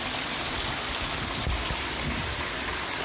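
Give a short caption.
Heavy hurricane rain pouring steadily on grass and pavement, with short low rumbles from wind gusts now and then.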